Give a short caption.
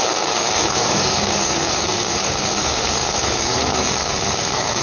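Silicon bronze MIG welding arc on sheet metal.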